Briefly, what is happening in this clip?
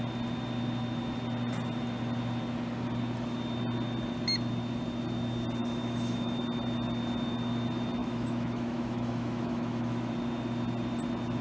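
Zeiss coordinate measuring machine running with a steady hum and a faint high whine while its probe measures a milled hole, with a few light ticks.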